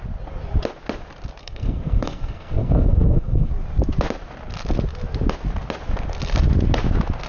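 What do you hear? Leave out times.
Aerial fireworks going off: many sharp bangs and crackles at uneven intervals, with a low rumble underneath.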